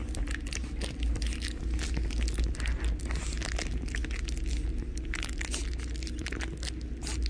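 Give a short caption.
Shih Tzu puppies chewing and mouthing a plush toy and tussling on a fabric dog bed: irregular soft rustles and clicks close by, over a steady low hum.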